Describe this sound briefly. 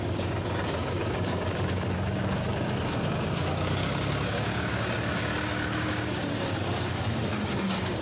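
Tractor engine running steadily, heard close up from the trailer it pulls.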